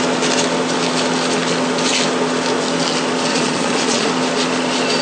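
Soft, faint patter of dry instant cinnamon-and-spice oatmeal being sprinkled over a layer of cake mix, with a few light rustles, over a steady low hum.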